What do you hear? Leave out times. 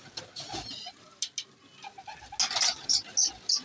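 A flock of fighter pigeons cooing low, with wings flapping.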